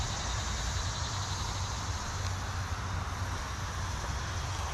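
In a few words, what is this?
traffic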